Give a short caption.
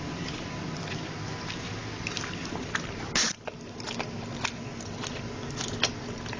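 Bull terrier licking sticky peanut butter off its own legs.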